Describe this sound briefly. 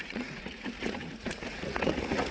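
Giant Trance 3 full-suspension mountain bike descending a rough downhill trail: tyres skidding and crunching over dirt and rocks, the bike knocking and rattling over bumps, with wind on the microphone.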